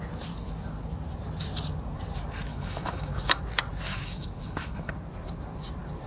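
A gloved hand fumbling among metal parts inside a motorcycle frame while working the rear shock absorber free: rubbing, scraping and small metallic clicks, with two sharp clicks about three seconds in, over a steady low rumble.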